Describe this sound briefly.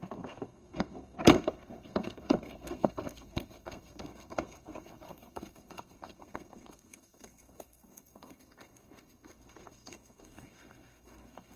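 Irregular clicks, taps and rustling of gloved hands and a screwdriver handling a plastic motorcycle wind deflector as it is fitted back onto the fairing.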